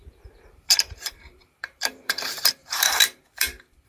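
Sharp metallic clicks and clinks of a CMMG .22 conversion bolt assembly being handled and fitted toward an AR upper receiver, a dozen or so irregular clicks, some briefly ringing.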